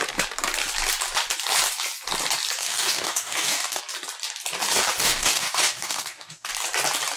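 Plastic snack bag of puffed rice crackers crinkling loudly as it is handled and opened, a steady crackle with a short break about six and a half seconds in.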